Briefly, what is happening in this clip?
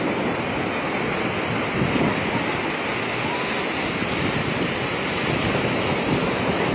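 Sea surf washing onto a sand beach, mixed with wind buffeting the microphone.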